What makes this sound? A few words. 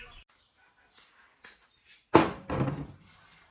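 lamp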